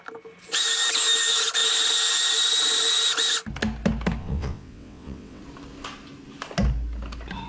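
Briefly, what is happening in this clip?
Immersion blender run in several short bursts in a plastic jug of soaked grain and water, its motor pitch rising as it starts and falling as it stops.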